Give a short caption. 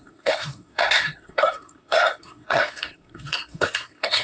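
A steel spoon clinking and scraping against cookware, about nine short, sharp knocks in quick succession, as ground coconut mix is spooned into a clay pot of mashed boiled tubers.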